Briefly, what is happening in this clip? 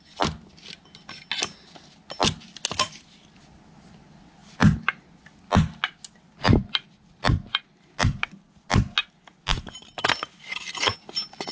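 A short sledgehammer striking the back of a hatchet head to split dense plane-wood offcuts into kindling.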